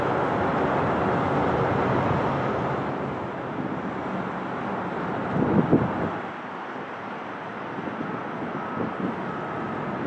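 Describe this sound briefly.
Knoxville Locomotive Works diesel switcher locomotive running as it moves slowly through a rail yard, a steady mechanical rumble.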